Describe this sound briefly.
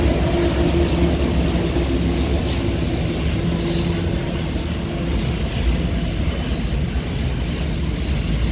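Diesel-electric freight locomotives (a BL class leading two 82 class) passing close by. Their engine drone grows steadily louder as they approach and go past.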